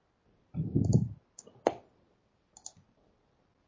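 Computer mouse clicking: a few short, sharp clicks, a pair about a second in, another just before two seconds and a quick double click near three seconds, with a faint low thump under the first pair.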